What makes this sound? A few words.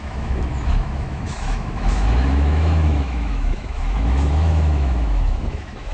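diesel engine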